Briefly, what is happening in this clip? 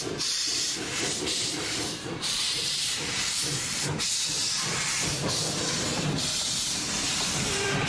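Steam locomotive hissing steam as the train passes, with the rumble of its freight cars rolling by on the rails; the hiss is steady and loud, with brief dips.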